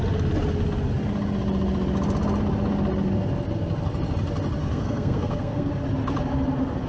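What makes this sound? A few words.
boat engine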